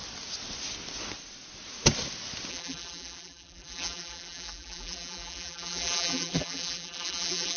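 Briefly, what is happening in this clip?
Rubber boots knocking and crunching on thin, wet river ice, with clothing rustle.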